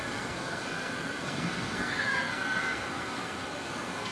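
Wind buffeting the microphone as a steady, rough rumble, with a few faint distant tones, one sliding down in pitch about two seconds in.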